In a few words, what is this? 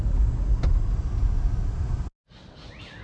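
car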